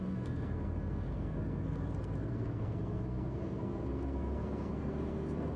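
Steady engine drone and road noise of a moving tour bus, heard from inside the cabin.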